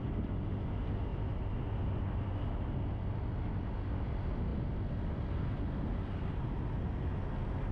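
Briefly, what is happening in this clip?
Steady wind and road noise from riding a bike along a road, heavy in the low end.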